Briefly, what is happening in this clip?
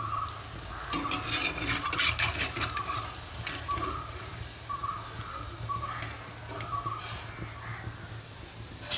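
Uzhunnu vadas (urad dal fritters) deep-frying in an iron kadai with a steady sizzle.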